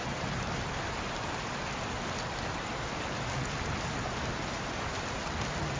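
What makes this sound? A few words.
rain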